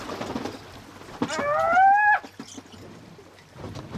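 A man's single drawn-out wordless shout, rising in pitch and lasting about a second, about one and a half seconds in, over steady wind and water noise on an open boat. A few short knocks follow it.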